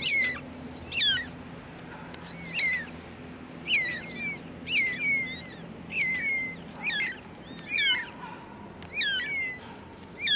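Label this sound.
kitten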